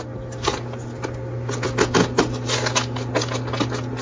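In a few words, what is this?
spatula scraping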